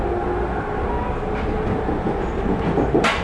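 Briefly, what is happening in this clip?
Running noise inside a JR 209 series electric train motor car with MT73 traction motors: a steady low rumble under a motor and inverter whine that rises slowly in pitch as the train gathers speed.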